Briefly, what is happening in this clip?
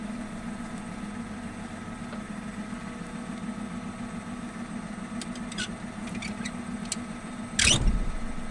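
A John Deere 6155R tractor engine running, heard from inside the cab, with a few clicks and knocks.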